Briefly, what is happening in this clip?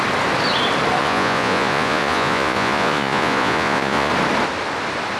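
Steady rush of river water, changing abruptly in level a few times.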